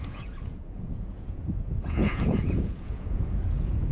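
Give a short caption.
Wind buffeting the microphone over lapping water.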